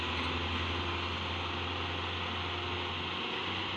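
Belarus tractor diesel engines running hard together, pulling a heavy load: a loud, steady, unbroken engine drone.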